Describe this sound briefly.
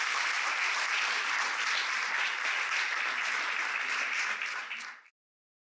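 Audience applauding steadily.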